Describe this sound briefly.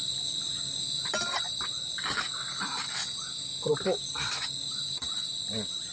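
Steady, high-pitched chorus of forest insects. Over it come scattered clicks, knocks and short rustles of people eating from plates.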